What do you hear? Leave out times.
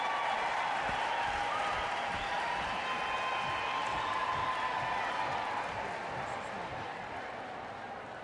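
Large audience applauding and cheering after an a cappella performance.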